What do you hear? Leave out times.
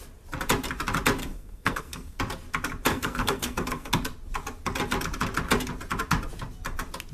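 Rapid keystrokes on a Tandy TRS-80 Model 4's freshly cleaned and reassembled keyboard.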